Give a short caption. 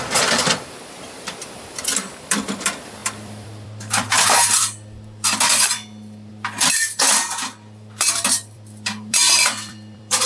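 Stainless steel Winnerwell wood-burning stove being unpacked and assembled: many sharp metallic clanks and clinks as its panels, side racks and chimney pipe sections are handled and fitted.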